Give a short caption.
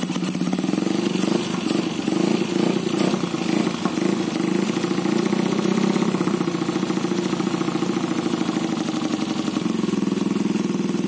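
Yamaha 135LC's single-cylinder four-stroke engine idling steadily on a cold start after two weeks standing.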